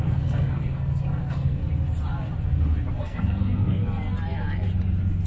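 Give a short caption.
Low, steady engine and road rumble heard from inside a moving vehicle's cabin.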